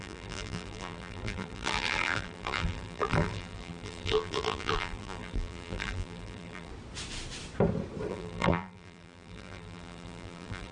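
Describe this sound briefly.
Close-up kitchen food-prep sounds: a small knife scraping as it peels an apple.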